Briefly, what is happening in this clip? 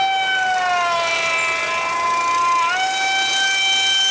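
Vehicle air horn blaring long and loud, several tones at once.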